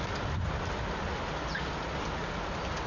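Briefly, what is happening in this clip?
Steady outdoor background noise.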